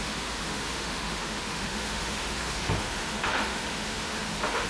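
Meat with chopped onions and tomatoes frying in an aluminium pot, a steady sizzle, with a few brief clicks about three seconds in and again near the end.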